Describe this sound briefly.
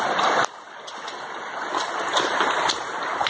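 Small mountain creek rushing and splashing over rocks and little cascades, a steady noise.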